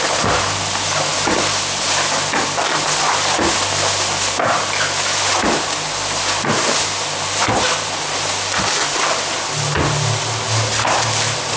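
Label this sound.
clock ticking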